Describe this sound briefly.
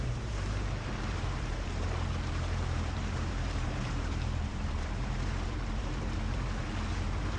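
Mercury Pro XS outboard motor running steadily as the boat moves along, with water rushing past the hull and stern.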